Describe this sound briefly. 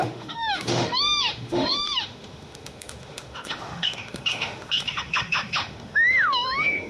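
Indian ringneck parakeet calling: runs of short, rising-and-falling squawky notes.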